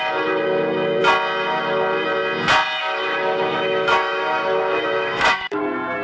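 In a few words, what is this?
church bell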